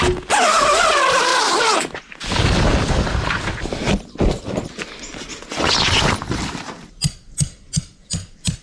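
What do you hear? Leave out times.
Camping gear being handled, with scraping, rustling, a brief squeal and a few thumps.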